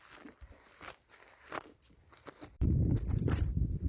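Footsteps crunching on a dry gravel-and-dirt mountain trail, a few soft steps a second. About three seconds in, a loud, rough rumble of wind on the microphone starts suddenly and takes over, with the steps still heard under it.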